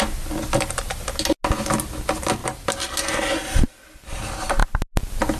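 Plastic toy figurines clicking and tapping on a hard tabletop as they are moved by hand, in a quick, irregular run of light knocks. The sound breaks off twice in abrupt cuts.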